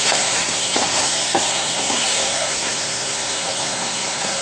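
Spiced mutton masala sizzling as it fries down almost dry in a pan, its added water absorbed. A wooden spatula gives a few short scrapes against the pan in the first couple of seconds, then only the steady sizzle.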